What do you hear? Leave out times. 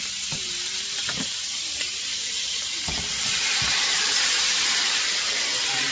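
Sausage and onions sizzling in a hot wok as they are stirred with tongs.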